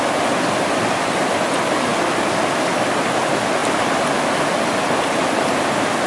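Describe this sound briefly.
Steady rushing of a stream flowing over rocks, an even unbroken wash of water noise.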